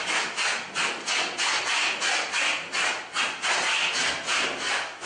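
Rhythmic rasping strokes, about three a second, like something being rubbed or sawn back and forth.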